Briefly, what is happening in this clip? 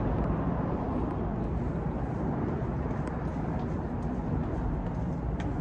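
Steady low rumble of vehicle traffic.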